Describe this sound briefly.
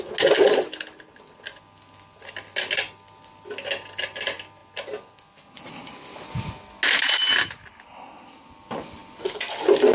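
Small metal bolts and nuts clinking and clattering as they are handled and dropped into a dish, in several short separate bursts.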